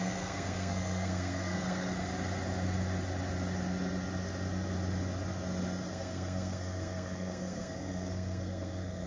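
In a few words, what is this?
combine harvester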